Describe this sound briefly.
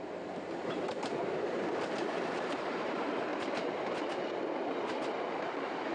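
Narrow-gauge diesel railcar approaching and running past close by, its engine and wheels growing louder, with sharp wheel clicks over the rail joints.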